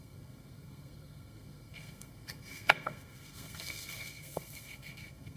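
A page of a paper colouring book being turned by hand: a few light taps about two and a half to three seconds in, the loudest near three seconds, then a brief papery rustle. Otherwise near silence.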